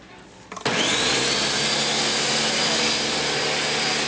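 Countertop blender switched on about half a second in, its motor whining up to a steady high speed as it blends a sauce.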